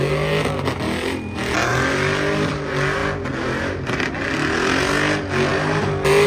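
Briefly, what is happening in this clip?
Pickup truck's engine revving hard during a smoky burnout and donuts, its pitch rising and falling again and again as the driver works the throttle, over the hiss of spinning tyres.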